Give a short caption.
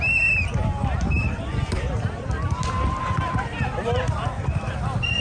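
Players' voices calling and shouting during a grass volleyball rally.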